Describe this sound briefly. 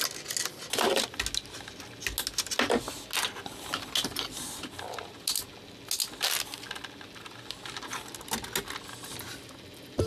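Scattered small clicks and light rattles of wires and crimp terminals being handled and fitted into screw terminals while wiring power to stepper motor drivers.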